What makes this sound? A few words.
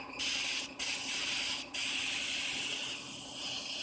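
paint spray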